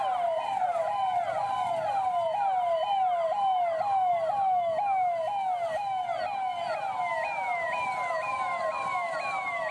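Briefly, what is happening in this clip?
Police sirens sounding together.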